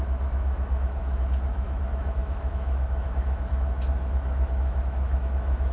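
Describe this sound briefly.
BNSF diesel freight locomotives approaching under power.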